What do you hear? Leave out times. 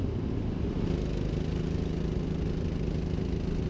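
A rental go-kart's 200cc engine running under throttle, heard from the driver's seat.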